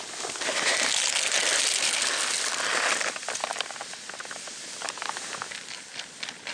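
Fat and food sizzling in a frying pan: a loud hiss for about two and a half seconds starting about half a second in, then quieter scattered crackles and spits.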